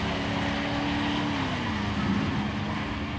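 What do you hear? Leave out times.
Two bracket drag cars, a 1971 Chevy pickup and a Chevelle, running down the drag strip under power.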